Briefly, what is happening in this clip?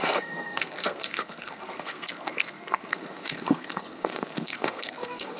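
Close-miked chewing and biting of roasted chicken: many small wet clicks and smacks of the mouth, with some crunching of the skin.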